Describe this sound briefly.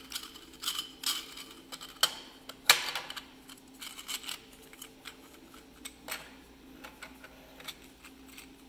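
3D-printed PLA spherical roller bearing being turned and rocked by hand: plastic rollers and races clicking and rattling irregularly.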